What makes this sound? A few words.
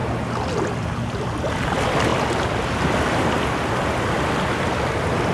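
waves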